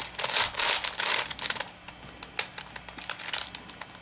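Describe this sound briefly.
Plastic layers of a V-Cube 7 (7x7x7 puzzle cube) being turned by hand: quick runs of clicking and clacking as the slices snap round, with quieter spells between the runs.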